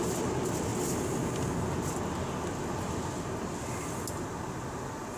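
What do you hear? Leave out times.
Steady road and tyre noise heard inside a car's cabin on wet pavement, growing gradually quieter as the car slows down behind traffic.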